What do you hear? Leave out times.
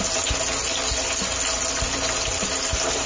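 Chopped onions and green chillies frying in oil in a non-stick pot.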